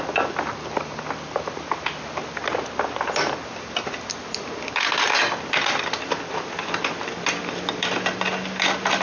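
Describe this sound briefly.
Small metal clicks and taps as bolts, washers and spacers are fitted by hand through a steel luggage rack bracket and threaded into a motorcycle's mounting points. The clicks are scattered and irregular.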